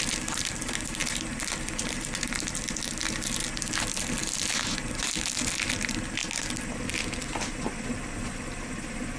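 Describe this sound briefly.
The plastic wrapper of a mini Bounty chocolate bar being crinkled and pulled open by hand.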